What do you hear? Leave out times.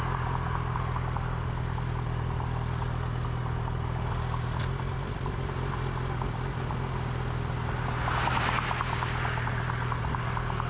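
Kawasaki Ninja ZX-10R's inline-four engine running at a steady cruise, heard from the rider's seat along with road and wind noise.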